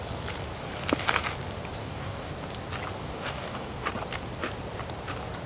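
A man biting into and chewing a hamburger: faint, irregular chewing clicks, the loudest about a second in.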